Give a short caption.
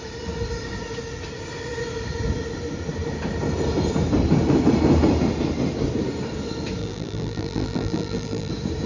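Container wagons of a departing freight train rolling past, the wheels rumbling on the rails with a steady whine throughout.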